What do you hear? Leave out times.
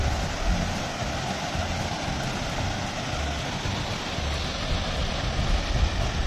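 Steady rush of water from a waterfall and its stream, an even hiss with a few faint low bumps.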